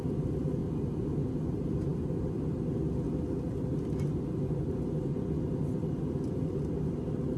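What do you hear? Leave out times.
Airbus A320neo cabin noise in flight: a steady, even low rumble of airflow and engines heard from a passenger seat.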